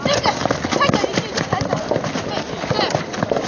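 Children's shouts during a youth football match, with irregular sharp knocks from players' running feet and ball touches on a dry grass pitch.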